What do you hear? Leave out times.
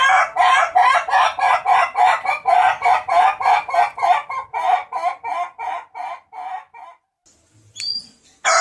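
Roosters crowing one after another, several separate crows from different birds.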